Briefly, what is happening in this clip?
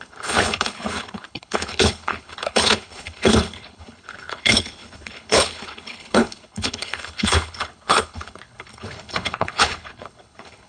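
Loaded brass cartridges and plastic cartridge trays clinking and clattering as they are handled, with many sharp clicks and knocks throughout.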